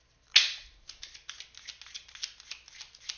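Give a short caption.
A deck of cards being shuffled by hand.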